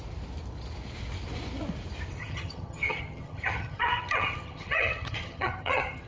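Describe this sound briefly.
Dog barking in play while chasing.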